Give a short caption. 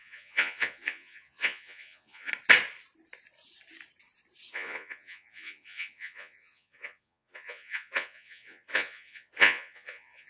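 Hands kneading and slapping a lump of damp slate-pencil powder dough in a steel plate.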